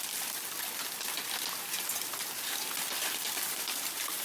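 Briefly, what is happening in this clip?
Heavy rain and hail falling on a wooden deck: a steady hiss of rain dotted throughout with many sharp ticks of hailstones striking.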